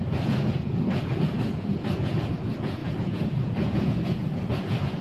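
Train crossing a steel truss bridge, heard from aboard: a steady, loud rumble of wheels on the rails with a rattling clatter that repeats every half second or so.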